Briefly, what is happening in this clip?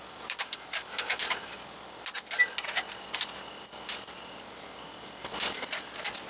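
Ratchet wrench clicking in short irregular runs as spark plugs are tightened down to torque with a socket on a long extension. There are two bursts of clicking.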